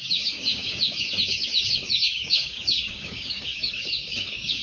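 A crowd of young Kadaknath chicks and turkey poults peeping constantly, with many short, high, falling peeps overlapping.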